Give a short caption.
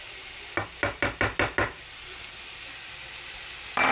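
Diced peppers and onion sizzling gently in a frying pan.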